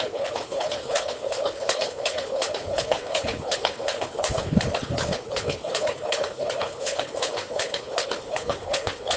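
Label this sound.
skipping rope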